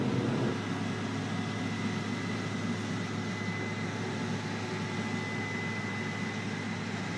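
Case IH combine harvesting corn: a steady, dense machine drone from the engine and threshing works, with a thin high whine held through most of it.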